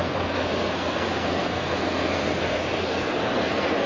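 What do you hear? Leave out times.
Pond paddlewheel aerator running: a steady motor hum under the continuous splashing and churning of its paddles in the water.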